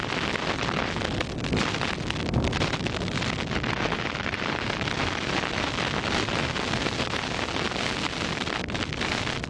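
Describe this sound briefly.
Wind rushing over the microphone of a camera filmed from a moving car, with steady road noise underneath.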